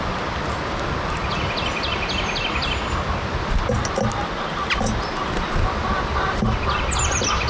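A songbird singing a quick series of about seven repeated high notes about one and a half seconds in, and a falling series of repeated notes near the end. A few soft, short knocks in between.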